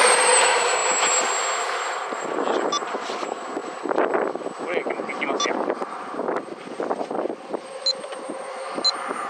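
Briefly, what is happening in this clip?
Radio-controlled MiG-29 model jet running.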